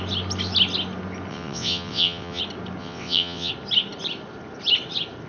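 Small bird chirping repeatedly, short high notes two or three a second, over a faint low hum that fades out about halfway through.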